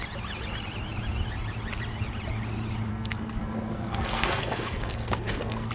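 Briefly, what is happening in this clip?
Water lapping and trickling around a fishing kayak.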